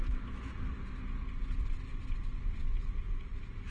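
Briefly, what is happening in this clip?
Wind buffeting the microphone of a camera riding on a moving BMX bike, with tyre noise on the pavement throughout.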